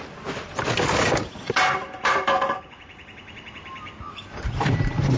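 Objects on a shed shelf being shifted and handled, in a few short bursts of scraping and clatter, the last one lower and fuller.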